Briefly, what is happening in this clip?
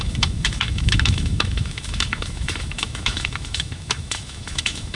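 Burning wooden upright piano crackling and popping.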